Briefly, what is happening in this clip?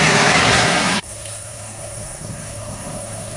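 Custom chopper motorcycle engine running as the bike rides away, growing gradually fainter.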